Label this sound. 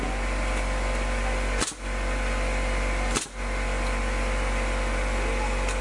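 machine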